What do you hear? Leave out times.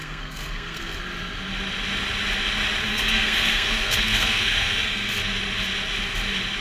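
Snowmobile engine running under way, its pitch rising and falling as the throttle opens and eases off, over a steady hiss of the track running on snow.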